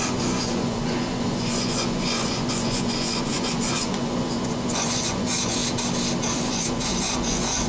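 A felt-tip marker scratching on paper in many short, irregular strokes, faint, as small flower shapes are drawn.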